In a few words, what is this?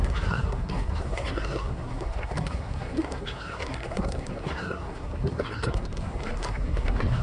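wind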